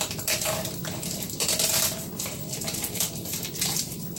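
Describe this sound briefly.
Crinkling and crackling of a thin clear plastic wrapper being torn and pulled off a stack of plastic cups.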